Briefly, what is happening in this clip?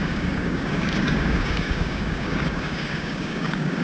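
Strong wind buffeting the microphone over water rushing and splashing past the hulls of a sailing proa beating upwind through steep chop in 20–25 knot winds.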